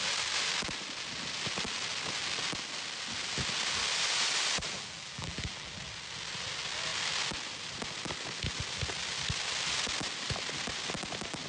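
Fireworks crackling: a dense hiss of crackling stars full of sharp pops. The hiss shifts abruptly several times and thins out about four and a half seconds in, and the last few seconds bring a quick run of separate cracks.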